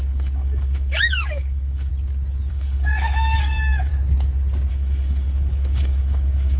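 A rooster crowing once, a held call of about a second near the middle, after a short, sharply falling call about half a second in. A steady low rumble runs underneath.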